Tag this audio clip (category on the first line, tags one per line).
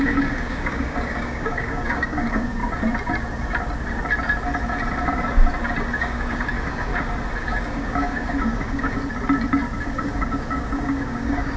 Soundscapes > Nature
field-recording
weather-data
nature
artistic-intervention
phenological-recording
modified-soundscape
raspberry-pi
Dendrophone
alice-holt-forest
sound-installation
natural-soundscape
data-to-sound
soundscape